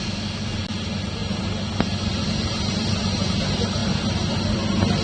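Servo-driven shrink sleeve label seaming machine running: a steady mechanical hum with a low drone, growing slightly louder, and a single sharp click about two seconds in.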